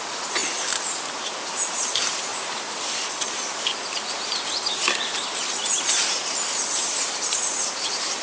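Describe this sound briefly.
Birds chirping over a steady outdoor background hiss, with a few light clicks and rustles of hands handling an engine wiring harness and its tape tags.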